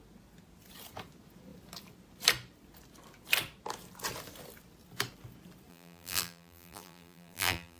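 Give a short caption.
Clear blue jelly slime squeezed and pressed by hand in a plastic tub.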